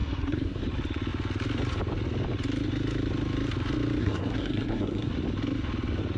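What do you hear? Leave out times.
KTM 350 XC-F dirt bike's four-stroke single-cylinder engine running steadily under way on trail, its pitch shifting up and down with the throttle. Scattered short clicks and knocks run through it.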